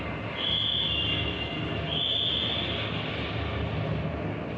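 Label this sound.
rumble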